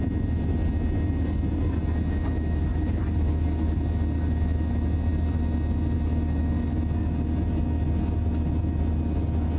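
Steady drone of a Boeing 737 jet airliner's turbofan engines heard inside the cabin during the climb after takeoff: a deep, even rumble with a few steady whining tones above it and no change in level.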